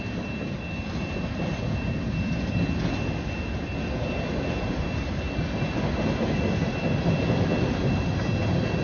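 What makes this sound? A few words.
freight train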